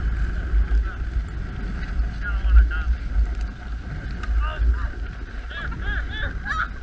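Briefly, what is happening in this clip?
Wind rushing over an action camera's microphone during a downhill ride on snow, with a steady low rumble and the hiss of the board or skis on the snow.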